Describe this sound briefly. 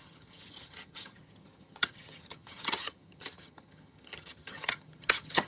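Stiff 67 lb paper petals rustling and crinkling as they are handled and pressed together, with scattered sharp taps and clicks.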